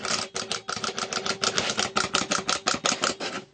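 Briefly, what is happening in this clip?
Small plastic wind-up hopping eyeball toy running on its clockwork spring: a rapid, even ticking of hops on a hard surface over a faint steady whir.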